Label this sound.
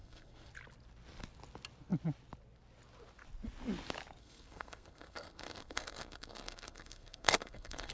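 motorboat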